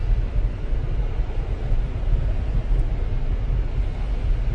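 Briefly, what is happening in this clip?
Distant roar of a Falcon 9 rocket's nine first-stage engines during ascent, heard from the ground as a steady, low rumbling noise with no distinct events.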